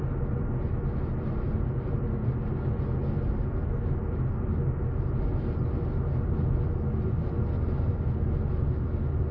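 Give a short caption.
Ford Focus ST225's turbocharged five-cylinder engine and tyres heard from inside the cabin while cruising on an open road: a steady low drone.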